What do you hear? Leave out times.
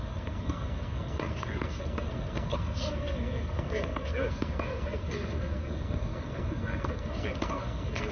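Tennis balls struck by rackets and bouncing on a hard court during a doubles rally, sharp knocks scattered irregularly through. Players' voices call out now and then over a steady low hum.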